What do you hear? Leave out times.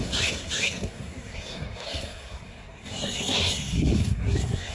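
Electric motor of a remote-control car whining, its pitch rising and falling as the car speeds up and slows.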